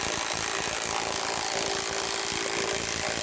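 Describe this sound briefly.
Compact impact wrench hammering continuously as it drives a concrete screw bolt, a steady rapid rattle of impacts.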